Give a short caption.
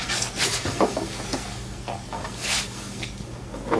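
Dishes, small bowls and sake flasks being set down and moved on a wooden table: a scattering of light clinks and knocks over a faint steady hum.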